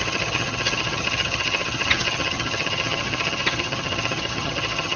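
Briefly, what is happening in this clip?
MF Twin model steam engine running slowly on live steam, driving the belt-driven toy machines of a Jensen 100 workshop. It makes a steady mechanical running sound with scattered light clicks over a constant hiss.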